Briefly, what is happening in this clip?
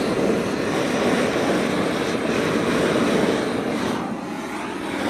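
Small handheld butane torch burning with a steady rushing hiss as its flame caramelises sugar on banana halves.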